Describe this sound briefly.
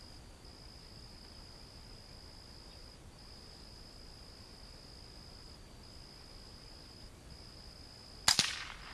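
Four .22 rimfire rifle shots.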